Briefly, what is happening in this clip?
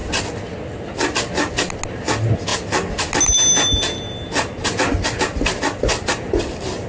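Ragdoll cat pawing and scratching at the cardboard box it sits in: a run of quick scratches and taps.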